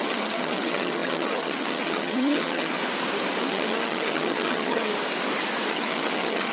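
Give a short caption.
Steady rush of floodwater running down a village street.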